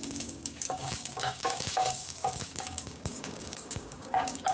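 Curry leaves and mustard seeds sizzling and popping in hot coconut oil, with a wooden spatula stirring and scraping across the nonstick pan from about half a second in.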